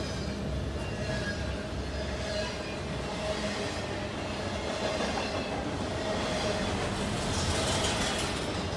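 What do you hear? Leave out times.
Double-stack intermodal freight train's well cars rolling past close by, steel wheels clattering over the rails with a steady rumble.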